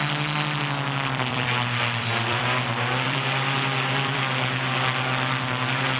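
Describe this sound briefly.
Octocopter's electric motors and propellers buzzing.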